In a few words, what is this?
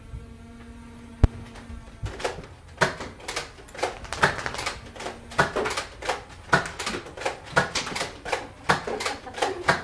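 clicking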